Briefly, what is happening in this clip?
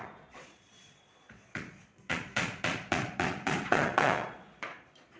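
Hammer driving nails into a plywood panel.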